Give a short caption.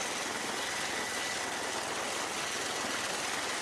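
CMV-22B Osprey tiltrotor running at high power on its twin turboshaft engines and proprotors as it lifts off from a carrier deck.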